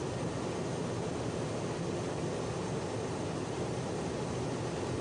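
Steady rushing noise of airflow and engines heard from inside a KC-10 Extender tanker in flight. It breaks off for an instant just after the start, then carries on.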